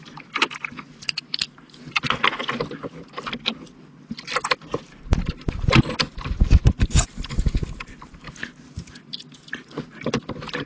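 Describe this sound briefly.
Hands working on plastic machine parts: scattered clicks, scrapes and knocks of plastic and hardware being handled and fitted.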